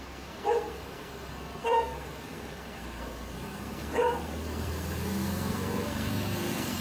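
A dog barks four times, single short barks spaced one to two seconds apart. After that, a motor vehicle's low engine rumble rises and holds through the second half.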